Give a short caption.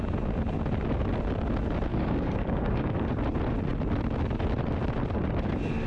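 Wind buffeting the microphone over the steady drone of an outboard-powered speed boat running across the water.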